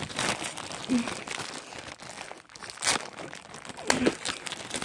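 Cardboard box and plastic packaging crinkling and rustling as they are pulled open by hand, in a series of short crackly bursts.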